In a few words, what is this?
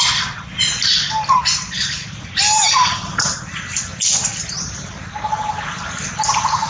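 bird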